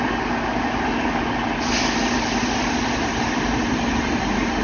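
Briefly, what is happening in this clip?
Class 150 Sprinter diesel multiple unit's underfloor Cummins diesel engines running steadily at the platform.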